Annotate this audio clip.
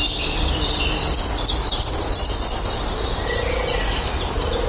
Soundscapes > Nature
Two Turtle Doves (Bedgebury Forest)
📍 Bedgebury Pinetum & Forest, England 12.05.2025 9.45am Recorded using a pair of DPA 4060s on Zoom F6
birds, birdsong, field-recording, forest, nature, spring, turtle-doves